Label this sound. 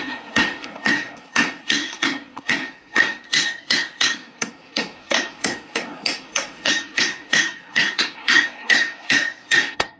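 hammer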